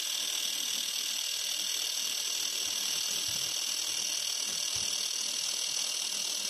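Handheld fiber laser welder with wire feed running a continuous weld on a steel joint: a steady high-pitched hiss with faint, even whining tones that holds level throughout.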